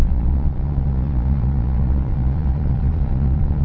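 Steady low rumble of road and engine noise heard inside the cabin of a Toyota Fortuner SUV cruising on a highway.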